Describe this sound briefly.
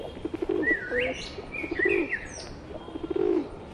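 A flock of rock pigeons cooing continuously, many low coos overlapping.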